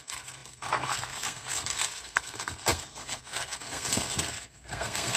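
Tissue paper rustling and crinkling as it is unfolded by hand, a busy run of crackles with a brief lull near the end.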